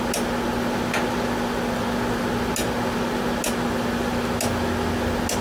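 Rotary switch knob on an analog oscilloscope being turned a detent at a time: six sharp clicks, irregularly spaced about a second apart. A steady low hum runs underneath.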